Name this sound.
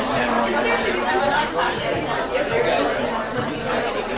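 crowd chatter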